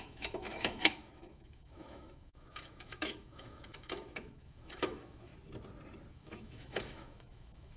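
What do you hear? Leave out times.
Pliers and a screwdriver scraping and clinking against the steel drum brake shoes and hardware while a brake spring is stretched and hooked into place.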